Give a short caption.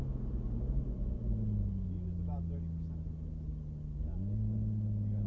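Toyota Supra A90's turbocharged 3.0-litre straight-six heard from inside the cabin on a track lap. Its pitch climbs and falls as the driver accelerates and brakes.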